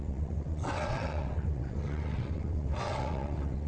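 A man breathing hard from exertion, with two long, airy exhales about a second in and about three seconds in, over a steady low hum.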